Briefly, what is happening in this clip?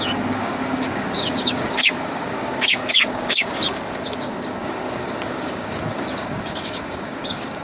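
Eurasian tree sparrows giving short, sharp chirps, scattered singly and in quick groups of two or three.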